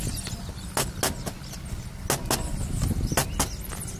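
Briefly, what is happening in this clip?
Irregular sharp knocks, often in quick clusters of two to four, over a low rumble: a tractor's air filter element being knocked against the tyre to shake out the dust.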